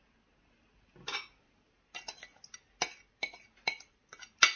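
Utensils clinking and knocking against a bowl in a quick run of short strikes, starting about a second in, as noodles are tossed with tom yum sauce.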